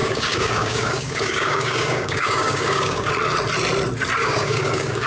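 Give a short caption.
Cow being milked by hand into a steel pail.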